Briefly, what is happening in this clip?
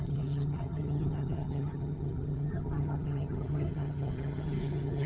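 BTS Skytrain car running on its elevated track, heard from inside: a steady low rumble and hum of the motors and wheels on the rails, with a faint steady whine.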